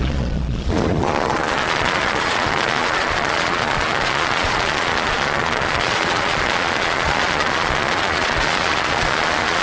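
Steady rushing hiss of water and wind as a Sunfish sailboat sails heeled over through choppy water, setting in about a second in and cutting off near the end.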